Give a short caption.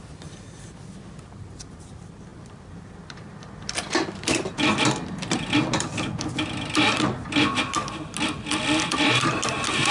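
Heavy-duty cylinder-arm leather sewing machine stitching through a thick leather strap.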